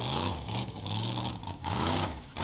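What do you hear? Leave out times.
Modified pickup truck's engine revving hard over and over as it races a dirt rough-truck course, the pitch climbing and dropping sharply each time the throttle is opened and closed.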